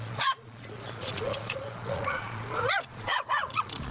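Puppies yipping in short, high yelps, one about half a second in and a quick run of four near the end, with whining in between.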